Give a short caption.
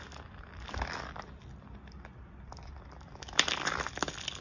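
White Nike Air Force 1 Mid sneakers stepping on and grinding bananas against concrete: peel and flesh squashing, tearing and crunching underfoot in irregular steps.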